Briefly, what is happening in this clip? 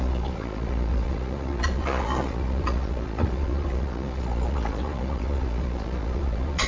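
Metal ladle clinking and scraping in a pot and on a canning funnel as pickle brine is ladled and poured into jars, about six sharp clinks in all, with a steady low hum underneath.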